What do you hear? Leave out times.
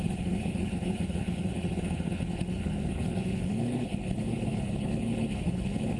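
Formula Offroad race buggy engine running steadily, heard from inside the cockpit.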